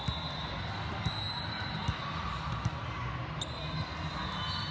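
Gym noise at a volleyball tournament: scattered sharp thuds of balls striking hands and bouncing on hardwood courts, over a steady hubbub of voices in the hall. A high thin tone sounds near the start and again near the end.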